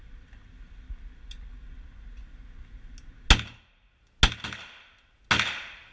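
Beretta M9 9mm pistol firing five shots, about one a second with the last two close together, each with a ringing echo off the walls of an indoor range. A steady hiss runs underneath before the first shot.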